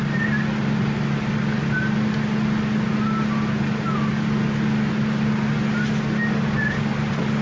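A steady low machine hum, with faint short chirps scattered through it.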